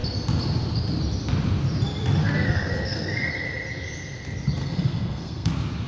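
Basketball game on a hardwood gym court: the ball bouncing on the floor and players' footfalls, with high squeaks, the longest about halfway through.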